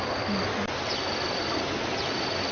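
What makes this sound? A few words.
stream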